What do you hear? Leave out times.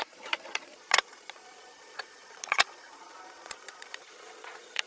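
Wood being worked with hand tools: rapid sawing or scraping strokes.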